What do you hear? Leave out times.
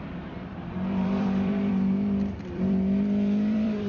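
Ice racing cars on studded tyres running hard around a frozen-lake track, engines held at high revs, their note rising and dipping several times.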